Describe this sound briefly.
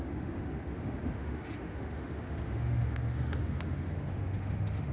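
Cat crunching dry kibble from a stainless-steel bowl.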